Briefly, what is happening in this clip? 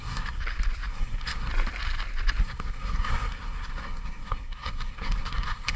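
Mountain bike riding fast down a dirt singletrack: tyres rolling over loose dirt and leaf litter.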